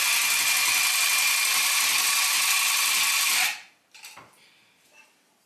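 AK-1 cut-pile electric tufting gun running, its needle rapidly punching yarn through the tufting cloth in a steady buzz for about four seconds, then stopping. A few faint knocks follow.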